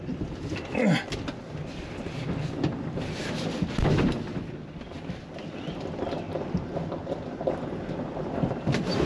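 Low rumbling and rattling of an old Ford F250 cab rolling with its engine off and its brakes gone. A single sharp thump comes about four seconds in, followed by a steady low rumble.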